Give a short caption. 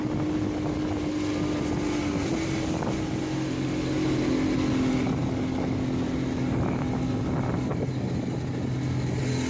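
Outboard motor running at full throttle, driving a work skiff fast over open water, with the rush of water and wind noise on the microphone.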